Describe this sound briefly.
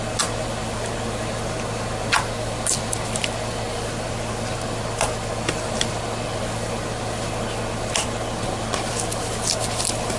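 Glitter slime being stretched and pressed by hand, giving a dozen or so sharp pops and clicks at irregular intervals as air pockets in it burst, over a steady background hum.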